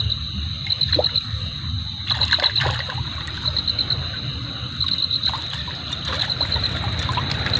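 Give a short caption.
Water splashing and dripping as a wet cast net is hauled up out of shallow river water, in a string of short splashes, over a steady high-pitched pulsing chirp.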